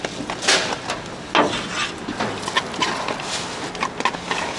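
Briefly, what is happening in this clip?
Street-food stall clatter: scattered clinks and knocks of a ladle and utensils against steel trays over a steady background of street noise.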